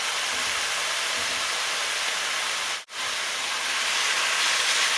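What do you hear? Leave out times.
Mushrooms, and later spinach, sizzling in hot oil in a frying pan on high heat while being stirred with a wooden spatula.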